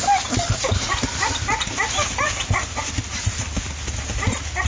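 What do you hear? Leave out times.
A litter of American Pit Bull Terrier puppies whimpering and squealing.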